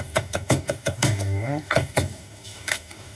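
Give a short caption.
Chef's knife chopping fresh herbs on a wooden cutting board.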